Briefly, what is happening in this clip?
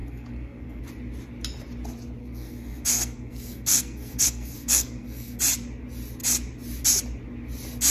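Hand-squeezed rubber bulb air blower puffing air onto wet alcohol ink on paper.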